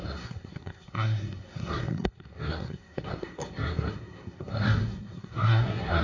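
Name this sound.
pig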